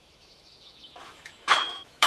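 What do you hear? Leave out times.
Clinks and knocks of mugs, spoons and containers as coffee is being made.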